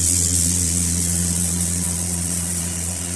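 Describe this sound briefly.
25SC seed cleaning machine running.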